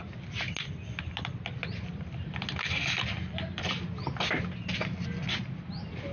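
Gloved hands handling a cardboard phone box and pulling out a coiled charging cable: scattered light clicks and taps with a few short rustles.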